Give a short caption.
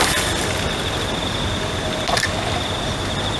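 Insects chirring in a steady, high, finely pulsing drone.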